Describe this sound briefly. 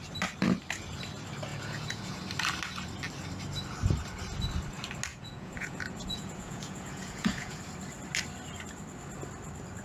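A few light clicks and taps.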